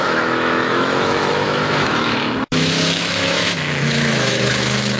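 Car engines revving as cars pull away, their pitch rising and falling. After an abrupt cut about two and a half seconds in, a hot rod's engine runs steadily as it drives past, its note stepping down about a second later.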